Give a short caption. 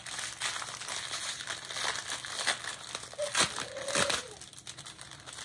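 Small clear plastic bags of diamond-painting rhinestone drills crinkling as they are handled.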